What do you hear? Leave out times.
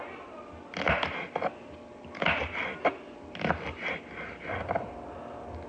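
Kitchen knife chopping through peppers onto a cutting board.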